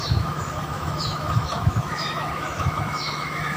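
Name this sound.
bird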